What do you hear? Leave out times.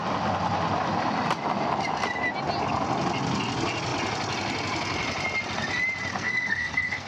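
Cambodian bamboo train (norry), a flat deck on two rail axles driven by a small engine, running along the track: the engine running with its wheels on the rails and occasional sharp clacks.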